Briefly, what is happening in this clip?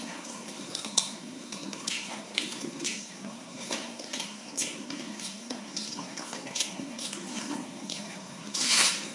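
Close-miked eating sounds: wet chewing and lip-smacking of someone eating soft khichdi and fried fish with the hand, a dense scatter of short mouth clicks, over a steady low hum.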